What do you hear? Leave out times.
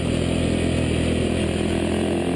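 Husaberg FS570 supermoto's single-cylinder four-stroke engine under way through an FMF exhaust, the revs climbing in several long pulls, each ending in a sharp drop, with wind rush over the microphone.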